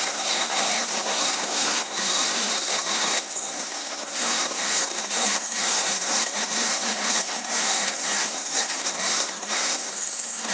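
Electric hand mixer running steadily, its twin wire beaters whipping egg whites to a foam in a glass bowl.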